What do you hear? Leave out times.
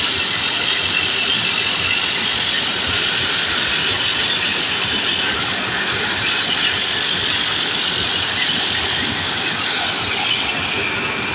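Steady hiss of a hose-fed jet gun blasting debris out of the perforated steel basket of a ship's sea chest strainer, over the constant din of engine-room machinery.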